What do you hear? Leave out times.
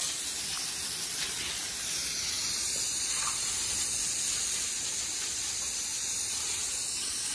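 Garden hose spray nozzle shooting a steady jet of water, hissing as it strikes an alligator's back and the hard floor.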